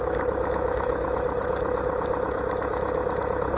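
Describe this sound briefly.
Light aircraft's piston engine idling with the propeller turning, heard close up from the engine cowling.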